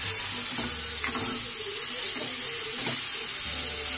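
Chopped onion, green chillies, tomato and okra sizzling in hot oil in a metal pot while a metal spoon stirs them, with a steady hiss and a couple of spoon knocks against the pot.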